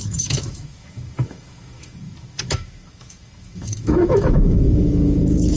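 Car keys jangling and clicking at the ignition. About four seconds in, the Audi A3's 1.6 TDI four-cylinder diesel starts and settles into a steady idle.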